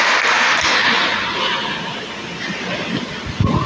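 Audience applause in a church hall dying away over about two seconds. A few soft knocks follow near the end.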